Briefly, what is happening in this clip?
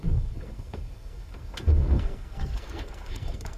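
Small boat rocking at sea: irregular low thumps and rumble of water slapping against the hull, with wind on the microphone.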